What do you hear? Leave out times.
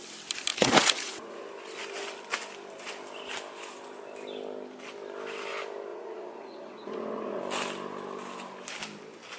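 Dry leaves, twigs and stems crackling and rustling as a person moves through undergrowth and picks cassava leaves by hand.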